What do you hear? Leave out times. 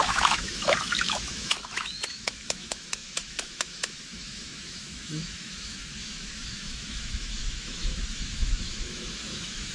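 Water trickling and splashing in a water-filled inflatable boat.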